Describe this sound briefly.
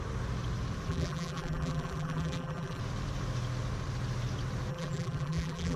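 Steyr 964 Turbo tractor's diesel engine running steadily, heard from inside the cab while it powers a rotary hay rake, with a steady whine over the engine drone.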